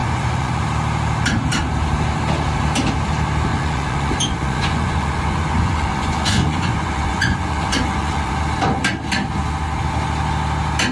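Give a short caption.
A 50-ton LiuGong excavator's diesel engine running steadily.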